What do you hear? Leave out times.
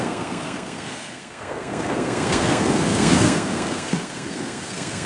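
Sea waves breaking and washing against a shore of large boulders.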